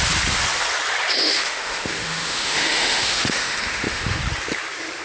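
Outdoor noise of wind on the phone microphone over faint flowing water. Soft low thumps come and go, and a brief louder rush of noise comes about a second in.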